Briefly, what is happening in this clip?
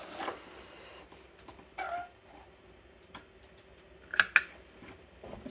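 Light metal clicks, clinks and knocks of a brass Medeco lock cylinder being handled, freed from a clamp vise and set down on a pinning tray.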